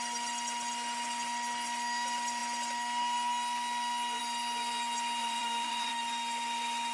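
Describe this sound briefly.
Rotary tool with a flex-shaft handpiece running at a steady speed, its small burr bit grinding into the wood of a carved wand: a constant high whine over a grinding hiss.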